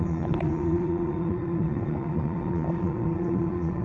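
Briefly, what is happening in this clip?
Airliner cabin noise while taxiing on the ground: the jet engines at low thrust give a steady hum.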